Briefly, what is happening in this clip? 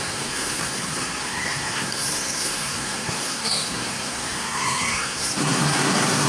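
Outdoor forest ambience: a steady background hiss with scattered short, rising chirping calls and a few high whistles.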